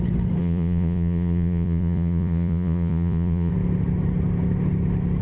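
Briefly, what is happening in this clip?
Demolition derby car's engine running steadily, heard from on board.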